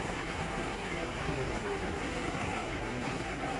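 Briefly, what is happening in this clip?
Moscow Metro Ezh3 subway car running between stations, heard from inside the car.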